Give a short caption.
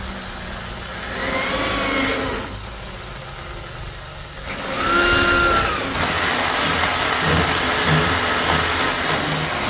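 A small motor revving up and down in short runs, over and over, its whine rising and falling each time.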